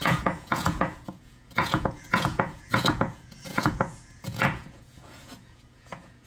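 A large kitchen knife chopping a bell pepper on a cutting board: quick runs of sharp knife strikes on the board, stopping about four and a half seconds in.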